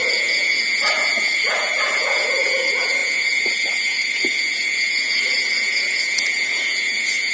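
Newborn puppies giving soft, falling whimpers about one and two seconds in, over a steady high-pitched whine that runs throughout.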